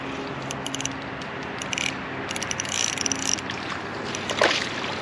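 Spinning reel being cranked to wind in line on a hooked small bass: a faint, intermittent whir from the reel's gears with short runs of light clicking.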